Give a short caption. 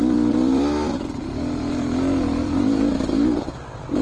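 Enduro motorcycle being ridden, its engine revving up and down again and again as the throttle opens and closes, with a few sharp knocks.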